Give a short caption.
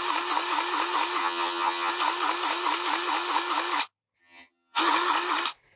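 Battery-powered grease gun running.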